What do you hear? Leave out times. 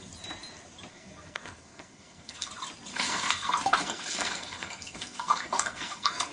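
Water poured from a plastic jug into a plastic basin, with hands splashing and rubbing in the water.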